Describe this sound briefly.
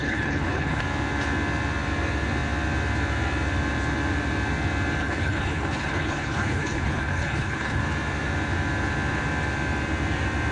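Steady cabin noise of an Airbus A319 in the climb: the jet engines' hum and rushing airflow, with a few steady whining tones over the noise.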